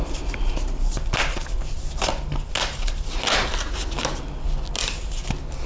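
Tarot cards being handled and laid out: about five short, soft card snaps and flicks spaced a second or so apart over a quiet room background.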